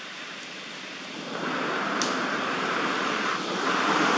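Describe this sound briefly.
Steady outdoor background noise with indistinct voices.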